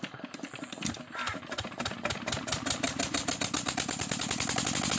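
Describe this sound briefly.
Small single-cylinder Petter diesel engine starting.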